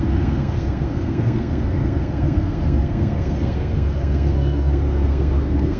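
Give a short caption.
Passenger train running, heard from inside the carriage.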